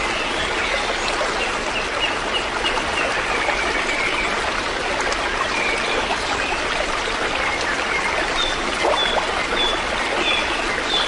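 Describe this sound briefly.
Steady rush of a running stream, with birds chirping in short repeated series now and then.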